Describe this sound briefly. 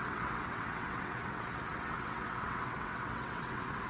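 Insect chorus, a steady high-pitched trill.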